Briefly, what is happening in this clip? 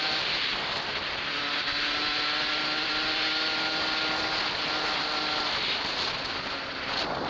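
Dirt bike engine under hard acceleration, its pitch climbing and dropping back as it shifts up through the gears several times.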